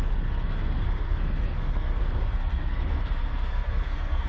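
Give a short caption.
Kenworth W900 semi truck's diesel engine idling, a steady deep rumble with a thin steady tone above it.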